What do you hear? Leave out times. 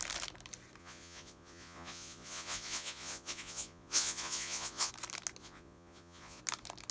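Clear cellophane packaging around a stack of mini journal cards crinkling and crackling as it is handled and torn open.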